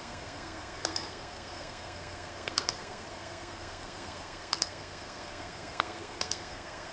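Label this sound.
computer mouse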